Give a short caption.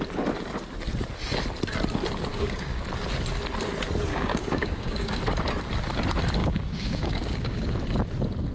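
Mountain bike riding along a trail: rushing wind on the bike-mounted or helmet camera's microphone, with frequent knocks and rattles from the bike over rough ground.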